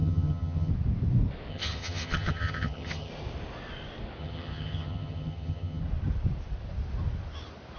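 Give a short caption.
Wind rumbling on the microphone in gusts.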